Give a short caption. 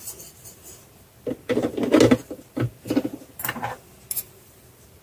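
Clear plastic globe and lid of a vintage gumball machine being handled and fitted onto its metal base.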